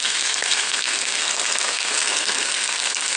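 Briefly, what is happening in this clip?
Batter-coated napa cabbage leaves frying in hot oil in a pan: a steady sizzle full of fine crackles.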